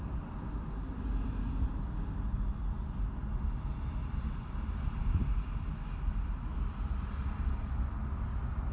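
Steady low rumble of a parked vehicle's engine idling, heard from inside the cabin.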